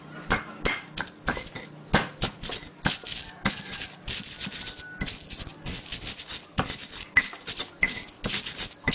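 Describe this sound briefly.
Stone pestle pounding shallots, garlic, red chillies and salt in a stone mortar (ulekan and cobek).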